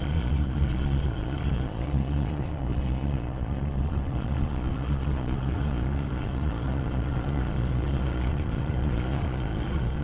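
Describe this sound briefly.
Motorcycle engine running at riding speed, with wind and road noise.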